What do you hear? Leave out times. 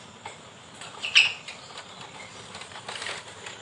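Conure chicks, sun and yellow-sided, scuffling and flapping their wings on a wire-mesh crate floor as they are handled. The sound comes in scattered short rustles.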